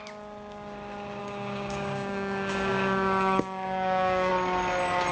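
Emergency vehicle siren sounding one held, steady tone that grows steadily louder as the vehicle draws near, with a sharp click about three seconds in.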